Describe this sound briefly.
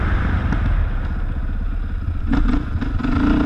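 KTM off-road motorcycle engine under way, its revs rising and falling as the throttle is worked.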